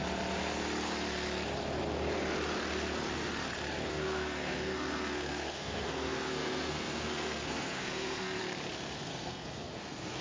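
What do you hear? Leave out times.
Racing kart engine at full throttle.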